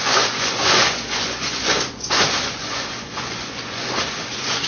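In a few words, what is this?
plastic wrap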